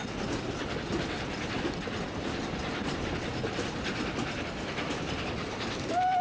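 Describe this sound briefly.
Narrow-gauge steam train running, the carriages rattling and clicking over the rail joints. The steam locomotive kkStB U 298.102 sounds its whistle.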